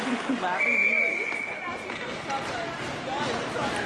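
Spectators talking close by in an ice rink, with one steady, about one-second whistle blast just under a second in: a referee's whistle stopping play.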